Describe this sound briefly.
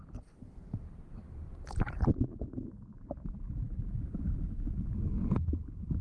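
Water heard through a camera held underwater from a kayak.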